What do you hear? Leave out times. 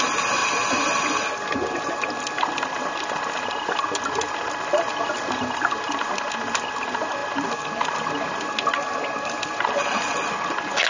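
Scuba diver's regulator heard underwater.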